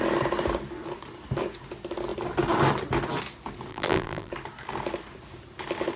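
A person chewing a large mouthful of sandwich close to the microphone: irregular wet mouth noises and clicks that die down near the end.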